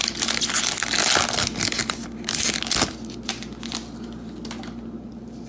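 Foil trading-card pack wrapper crinkling as it is torn open and pulled apart by hand. The crackling is dense for about three seconds, then thins to a few clicks and dies away.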